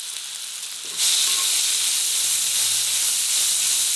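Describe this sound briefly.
Food frying in hot oil in a pan while it is stirred: a steady sizzle with scattered clicks.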